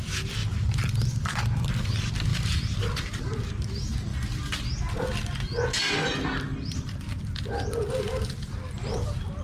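Rural outdoor sounds over a low steady rumble: repeated short, high, rising chirps, and a louder animal call about five and a half seconds in.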